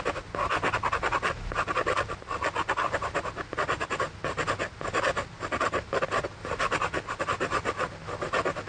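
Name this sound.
coloured pencil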